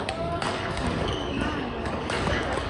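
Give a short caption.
Badminton rackets hitting a shuttlecock during a rally.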